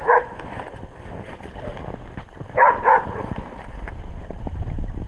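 West Siberian laikas barking: three quick barks at the start, then two more about two and a half seconds in, with faint rustling between.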